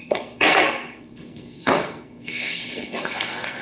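Tarot cards being picked up and gathered off a cloth-covered table: a few light taps and short slides of cards, then a soft rustle of the cards being handled near the end.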